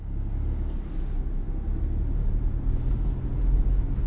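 Steady low rumble of a car on the move, the road and drivetrain noise of a Subaru Forester e-BOXER hybrid with its 2.0-litre boxer petrol engine, coming up quickly right at the start.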